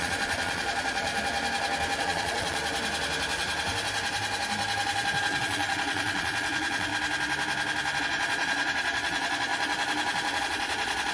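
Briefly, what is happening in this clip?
Electric soybean cracking and dehulling machine running steadily: a constant motor whine under a dense rattle of soybeans being split and their hulls separated.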